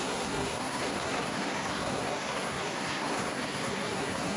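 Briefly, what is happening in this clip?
Shallow, rocky river rushing steadily over small rapids.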